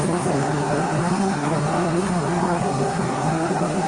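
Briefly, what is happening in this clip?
Steady drone of a Boeing 737's engines and airflow heard inside the passenger cabin in cruise.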